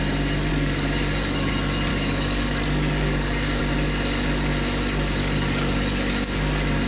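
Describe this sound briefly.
Kubota B2601 compact tractor's three-cylinder diesel engine running steadily as the tractor drives along a dirt trail, growing louder as it approaches.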